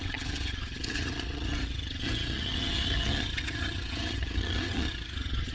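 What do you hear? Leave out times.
New 2023 KTM EXC enduro motorcycle engine running in, its revs rising and falling with the throttle while riding an off-road trail.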